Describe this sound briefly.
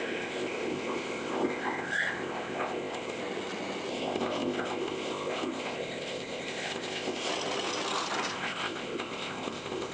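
Container flat wagons of a freight train rolling past at speed, a steady loud noise of steel wheels running on the rails.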